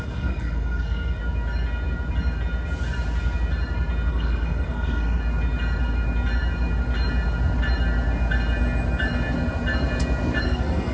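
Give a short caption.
Grade-crossing warning bells ringing steadily over the low rumble of an approaching BNSF freight train's diesel locomotives.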